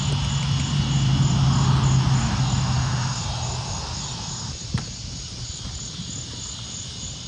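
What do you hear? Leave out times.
A steady chorus of insects trilling.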